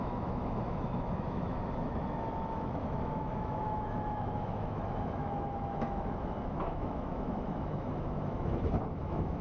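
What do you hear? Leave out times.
Odakyu 1000 series electric train running, heard from aboard motor car DeHa 1311.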